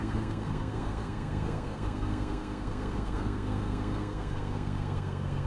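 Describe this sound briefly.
Motorcycle engine running while riding, its note shifting a few times with throttle, over steady wind and road noise.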